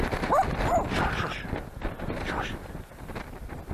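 Wind rushing over the onboard camera microphone of an RC glider skimming low over heather. A short rising cry sounds about half a second in, and a sharp knock comes near the end.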